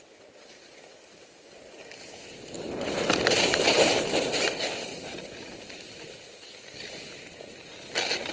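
Skis scraping over packed snow during turns, swelling loud about two and a half seconds in and easing off, with another short, sharp scrape near the end.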